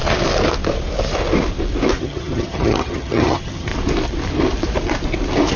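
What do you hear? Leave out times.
Close-up biting and chewing of packed matcha shaved ice: a dense, irregular run of sharp crunches and crackles as the frozen ice breaks between the teeth.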